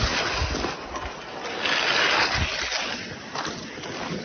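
A sled dragged over snow on a tow rope, a rough rushing noise that swells about two seconds in, with a few dull footfalls of someone walking in snow.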